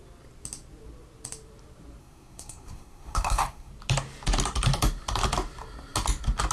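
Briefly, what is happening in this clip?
Typing on a computer keyboard.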